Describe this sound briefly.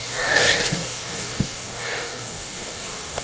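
Domestic cat purring steadily while its neck is rubbed and scratched.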